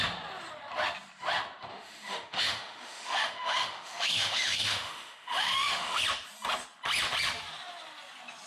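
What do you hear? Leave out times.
Electric motor of a Tamiya Tornado RC racing car whining in short bursts, its pitch rising and falling as the car is driven back and forth on a wooden tabletop, with the tyres squealing and rubbing on the wood.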